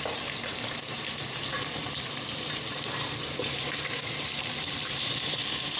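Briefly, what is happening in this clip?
Marinated mutton frying in hot ghee in an aluminium pot: a steady sizzle.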